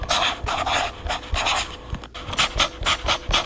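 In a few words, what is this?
writing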